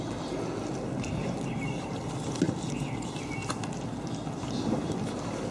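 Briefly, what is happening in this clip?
Havanese puppies eating soft food from stainless steel puppy-saucer bowls.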